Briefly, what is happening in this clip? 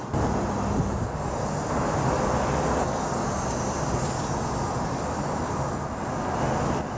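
Freight train noise in a rail yard: a loud, steady rumble with hiss.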